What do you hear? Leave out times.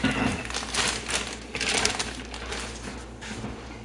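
Plastic bag of shredded cheese crinkling as it is handled, in an irregular run of rustles and crackles.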